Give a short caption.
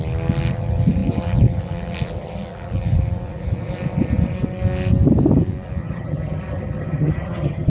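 Engine and propeller drone of a 33% scale Hangar 9 Piper Pawnee RC model (JCV 120 engine, 27x10 propeller) flying overhead.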